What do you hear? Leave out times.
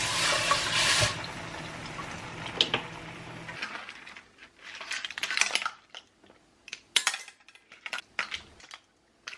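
Surf clam shells clattering and clinking against each other and a stainless steel pot as they are stirred with a wooden spoon and scooped out into a bowl. Under the clatter.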